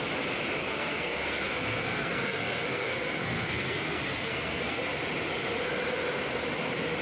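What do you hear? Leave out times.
Electric go-karts racing on an indoor track: a steady whine of their motors over tyre noise in a large hall, rising and falling a little as karts pass.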